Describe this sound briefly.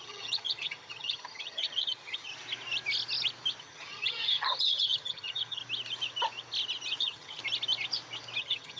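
Domestic chicken chicks peeping continuously in a crowd of short, high chirps, with a mother hen clucking softly among them and a couple of short rustles.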